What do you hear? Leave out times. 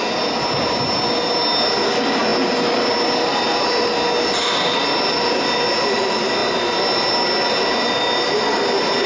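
Colliery winding engine machinery running: a steady, loud mechanical drone with a high whine of several steady tones over it.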